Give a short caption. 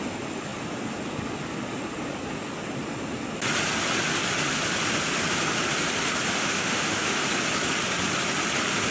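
Small waterfall cascading over rocks.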